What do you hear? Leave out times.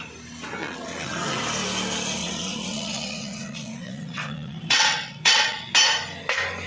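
Hammer blows on the steel front axle of a Swaraj tractor, knocking at the kingpin end of the axle.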